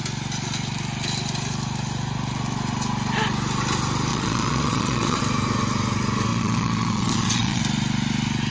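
Small rear-engine riding lawn mower running steadily as it cuts grass and leaf litter.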